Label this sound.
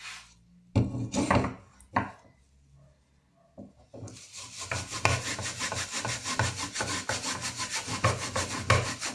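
pan scrubbing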